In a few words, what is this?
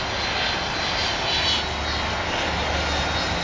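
jet airliner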